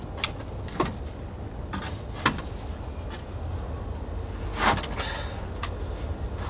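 A long steamed white oak board being handled against the wooden bending form: scattered wooden knocks, with a louder scrape about four seconds in, over a steady low rumble of wind on the microphone.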